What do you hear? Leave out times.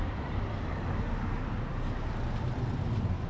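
Street traffic.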